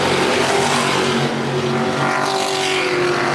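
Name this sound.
race car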